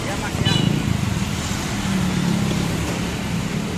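Steady low engine rumble of road traffic, with a motor running close by throughout.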